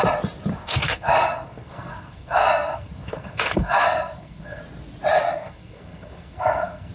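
A hiker breathing hard and heavily, a loud breath about every second or so, winded from a steep uphill climb. Sharp clicks of footsteps on the trail are mixed in, most clearly near the start and once about three and a half seconds in.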